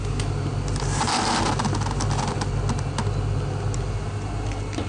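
A short scraping rustle of a cardboard box about a second in, followed by scattered light ticks and taps, over a steady low hum.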